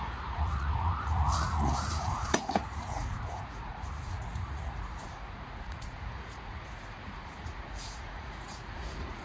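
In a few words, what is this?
training weapons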